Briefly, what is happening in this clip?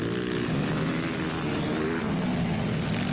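230cc four-stroke dirt bike engines revving on a dirt track. The pitch keeps rising and falling as the riders open and close the throttle.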